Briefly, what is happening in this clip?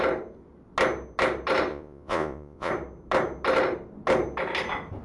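Hand hammer striking white-hot steel on an anvil to forge-weld a bent-over, fluxed bar, each blow with a ringing note.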